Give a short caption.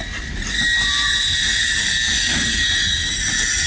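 Goods wagons rolling slowly over curved, jointed track.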